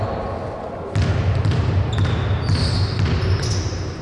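A basketball bounced on a hardwood court floor, a run of about five or six bounces roughly two a second starting about a second in. A few short high squeaks come in the second half.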